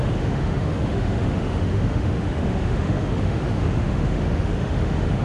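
Steady rushing noise of wind and moving water, heaviest in the low end, with no distinct events.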